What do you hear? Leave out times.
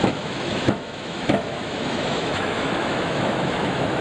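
31.5 kJ CNC hydraulic die forging hammer forging a hot connecting-rod blank, its short sharp blows coming singly and in quick runs over a steady loud factory din.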